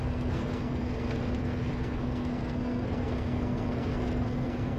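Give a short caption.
Engine roar of a rear-engined Alexander ALX400 double-decker bus, heard from the back seats of the lower deck while it drives along: a loud, steady low rumble.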